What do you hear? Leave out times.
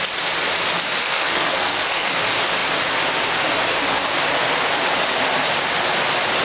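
Steady, even rushing din of O scale model trains running on the layout's track.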